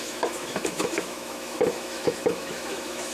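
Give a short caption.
Hard acrylic parts of a protein skimmer being handled, giving scattered light knocks and clicks at irregular intervals, over a steady faint hum.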